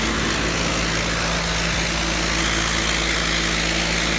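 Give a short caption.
John Deere 5310's three-cylinder diesel engine running steadily at high revs under heavy load, the tractor pulling against another tractor through a tow bar in a tug-of-war.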